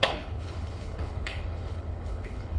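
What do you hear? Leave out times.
Irregular light taps and clicks of a hand on an interactive whiteboard as slides are paged through.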